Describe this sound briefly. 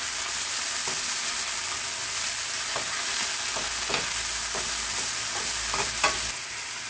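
Diced mushrooms sizzling in a nonstick frying pan while a wooden spoon stirs and scrapes them, knocking against the pan now and then.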